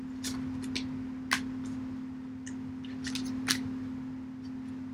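Tarot cards being handled and shuffled: a few short, crisp card flicks and taps at irregular moments, over a steady low hum.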